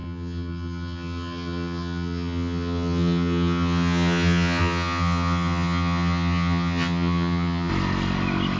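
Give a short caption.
Motor vehicles passing on the road, engine hum swelling and fading.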